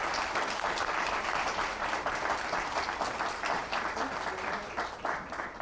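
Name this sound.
audience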